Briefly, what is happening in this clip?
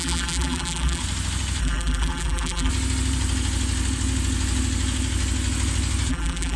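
Aprilia Tuono V4 motorcycle's V4 engine idling.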